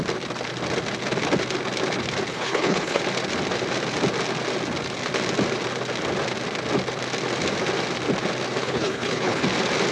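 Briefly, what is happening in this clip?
Rain falling on a car's roof and windshield, heard from inside the car: a steady hiss dotted with many sharp ticks of individual drops.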